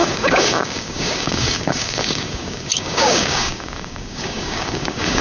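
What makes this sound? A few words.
zipper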